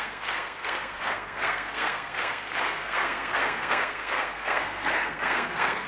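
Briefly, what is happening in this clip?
Concert-hall audience applauding.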